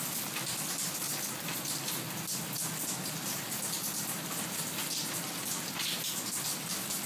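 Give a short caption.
Steady light rain pattering on leaves and brick, with many individual drops ticking sharply.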